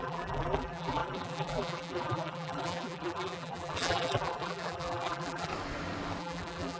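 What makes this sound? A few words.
street traffic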